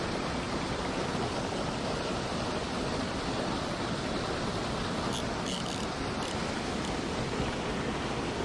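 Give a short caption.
Water falling in thin streams over a concrete wall and splashing into the pool below: a steady rush of falling water.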